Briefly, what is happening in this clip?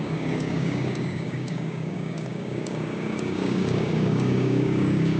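Motor vehicle engine running with a steady low hum.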